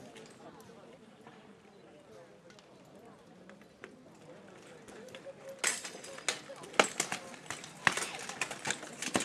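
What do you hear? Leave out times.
Steel swords and plate armour in a bout of armoured knightly combat.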